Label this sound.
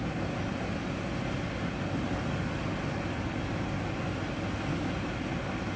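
wheel loader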